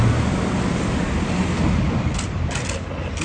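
A car engine's low rumble, fading away, with a few faint clicks in the second half.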